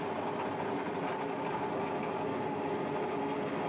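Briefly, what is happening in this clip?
Tractor engine running steadily under load, driving an FAE stone crusher whose rotor clatters continuously as it crushes the stones of a farm track.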